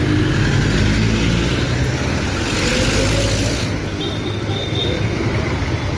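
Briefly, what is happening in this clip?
Street traffic: vehicle engines running and passing close by, one pitch rising and falling as it goes.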